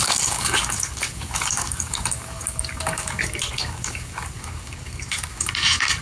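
Old diesel fuel pouring from an upended fuel filter canister into a plastic drain pan. It splashes for about a second, then fades to faint dripping, with a single short knock near the end.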